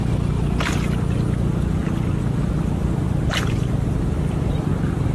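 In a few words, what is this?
water splashing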